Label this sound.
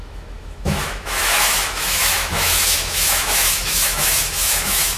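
hand sanding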